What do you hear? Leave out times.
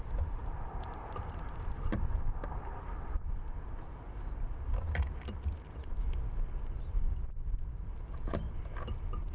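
Outdoor ambience with a low, gusting rumble that rises and falls and dominates the sound, and scattered sharp clicks and taps throughout.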